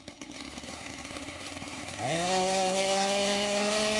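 Chainsaw engine running with rapid firing pulses that speed up. About two seconds in it revs up to a steady, loud, high-pitched run at full throttle.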